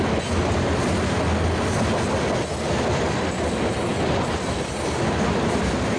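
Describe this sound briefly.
Freight train of covered hopper cars rolling steadily past, steel wheels clattering over the rails.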